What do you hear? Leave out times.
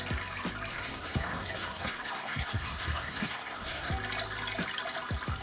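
Wort draining out of a Grainfather's lifted grain basket into the boiler below, trickling.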